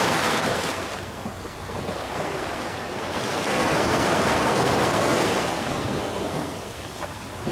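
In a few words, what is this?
ocean waves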